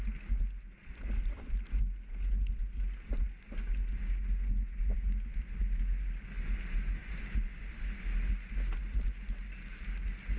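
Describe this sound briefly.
Wind buffeting the microphone and knobby tyres rumbling and crackling over a gravel dirt road as an engineless gravity kart rolls along at speed, with small rattles and stone clicks throughout.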